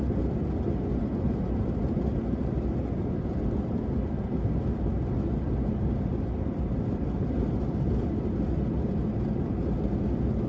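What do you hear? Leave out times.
Car cabin noise while driving at highway speed: a steady low drone of tyres on the road and the engine, unchanging throughout.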